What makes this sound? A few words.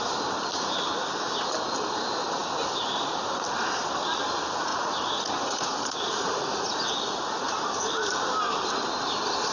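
bird bathing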